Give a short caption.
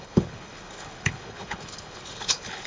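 Pritt glue stick rubbed in firm strokes over a strip of card on a cutting mat.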